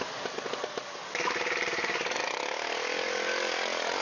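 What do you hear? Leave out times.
Trials motorcycle engine revving under load, its pitch rising and falling as the bike climbs a steep rock step.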